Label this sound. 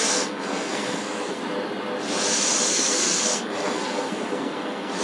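breathing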